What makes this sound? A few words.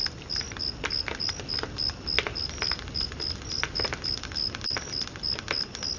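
cricket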